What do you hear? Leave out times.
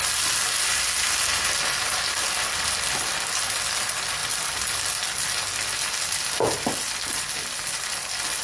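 Oats and moong dal chilla batter sizzling on a hot tawa as it is poured and spread with a ladle. The sizzle starts suddenly and slowly fades, with a few sharp knocks along the way.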